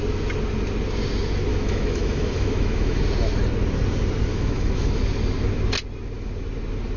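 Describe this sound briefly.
1996 Honda Civic's engine idling steadily, heard from inside the cabin.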